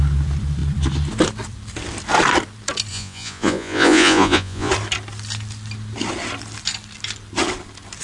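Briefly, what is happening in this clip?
Handfuls of dry, crumbly soil scattered by hand over a set foothold trap to hide it.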